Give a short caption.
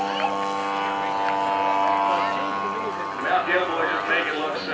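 Twin-cylinder two-stroke gasoline engine (Desert Aircraft DA-100) of a large-scale radio-controlled Pitts Model 12 biplane running in flight during aerobatics.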